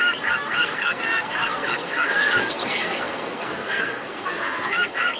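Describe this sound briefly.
A flock of water birds calling, with many short overlapping calls over a steady background hiss.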